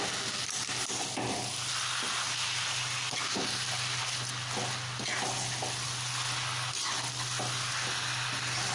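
A metal spatula stirring and scraping thick gajar ka halwa (grated carrots cooked down in milk) in a metal kadhai on low heat. There are repeated scraping strokes over a steady sizzling hiss and a low hum. The halwa is nearly dry and in its final stage, just about ready.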